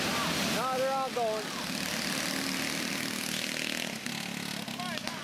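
Several go-kart engines running at race speed, a steady loud drone. A person's voice calls out briefly about half a second in, and again near the end.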